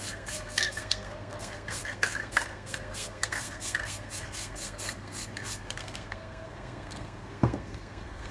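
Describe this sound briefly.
Aerosol spray paint can sprayed in many quick, short bursts, grouped in runs with brief pauses between them, as paint is misted through a paper stencil.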